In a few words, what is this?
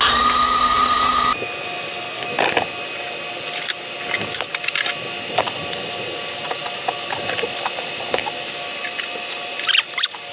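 electric motor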